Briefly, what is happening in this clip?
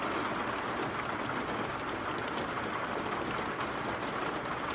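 Steady rain ambience: an even hiss of falling rain with scattered faint drop ticks.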